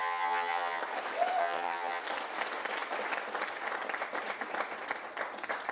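Audience applauding, with a few short cheers from voices in the first two seconds; the clapping thins out near the end.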